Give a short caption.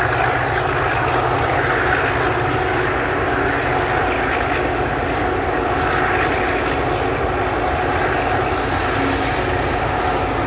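Diesel freight locomotives with EMD and ALCO engines working hard as a loaded grain train climbs a grade.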